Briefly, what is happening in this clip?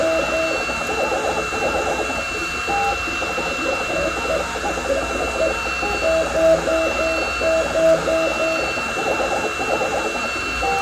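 Two Trees Sapphire Plus CoreXY 3D printer printing at 130 mm/s: its stepper motors sing in pitched tones that jump and change with each move, over a constant high whine.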